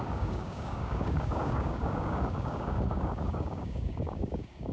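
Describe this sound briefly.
Gusty wind buffeting the microphone over sea waves washing onto a rocky shore.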